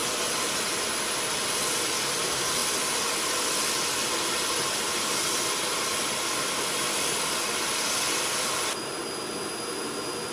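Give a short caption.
Lockheed C-5A Galaxy's GE TF39 turbofan engines running on the ramp: a steady roar with a thin high turbine whine.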